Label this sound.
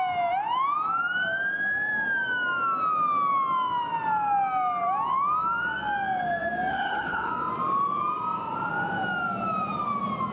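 fire engine siren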